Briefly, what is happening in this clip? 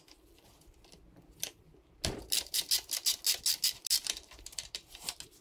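Hand tools on a Yamaha PW80 dirt bike's engine during teardown: scattered metal clicks and knocks of bolts, sockets and parts being handled.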